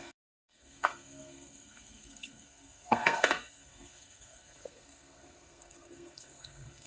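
Chopsticks and a metal spoon knocking against a ceramic bowl of noodles, with a short clatter about three seconds in and a single click about a second in, then faint scraping as the noodles are stirred.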